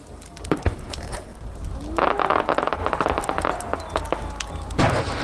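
Fireworks going off: a sharp bang about half a second in, then a dense run of crackling for about a second and a half, then the loudest bang near the end, followed by a long echoing tail.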